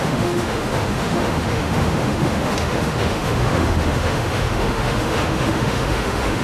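Steady hiss of rain falling, with a light metallic clink of a ladle about two and a half seconds in.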